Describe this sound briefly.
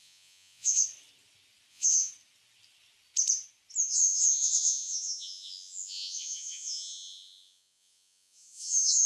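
Small songbirds chirping.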